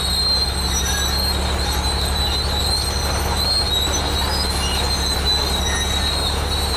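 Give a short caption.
Bulldozer working: its diesel engine runs steadily under a constant high-pitched squeal from its steel crawler tracks.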